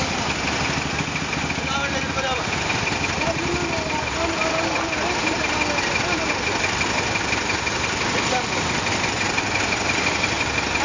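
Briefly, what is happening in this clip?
A heavy vehicle's engine running steadily, with the voices of an onlooking crowd over it.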